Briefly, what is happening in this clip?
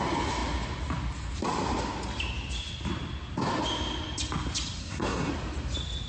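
Tennis rally on an indoor hard court.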